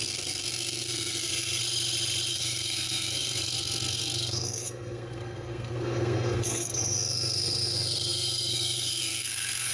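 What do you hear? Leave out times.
Benchtop drill press running with a twist bit cutting through a steel strap backing plate.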